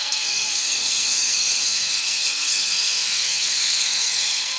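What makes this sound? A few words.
disc cutter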